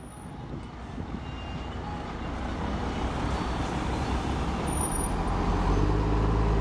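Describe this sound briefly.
Scania K400IB coach's six-cylinder diesel engine pulling away and turning.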